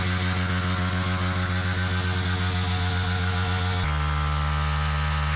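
Yamaha MT-15's 155 cc single-cylinder four-stroke engine held at high revs during a burnout, the rear tyre spinning in place. The engine note pulses rapidly at first, then changes abruptly about four seconds in to a steadier high note.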